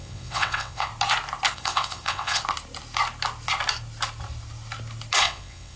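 A cat's paw working a Trixie dog activity tower puzzle, making a quick, irregular run of light plastic clicks and taps, then one sharp, louder knock about five seconds in.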